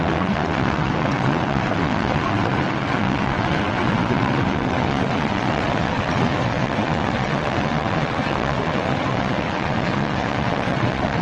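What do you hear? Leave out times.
Heavy rain mixed with hailstones pouring down, a dense, even rushing noise that holds steady throughout.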